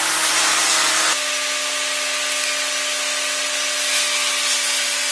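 Steady machine hum over a hiss, with a few faint ticks; the hum changes to a different pitch abruptly about a second in.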